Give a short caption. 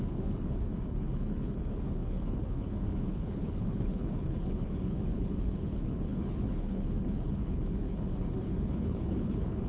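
Steady road and engine noise inside a car cruising on an interstate highway: an even low rumble that keeps the same level throughout.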